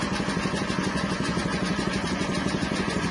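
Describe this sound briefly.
Small single-cylinder petrol engine running steadily at constant speed, driving a soybean dehulling machine.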